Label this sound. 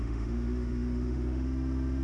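motorcycle engine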